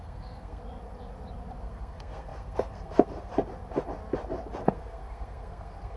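Honeybees buzzing in a steady hum around an open hive. In the middle comes a quick run of about ten sharp wooden clicks and knocks as the next frame is worked loose from the hive body and lifted out.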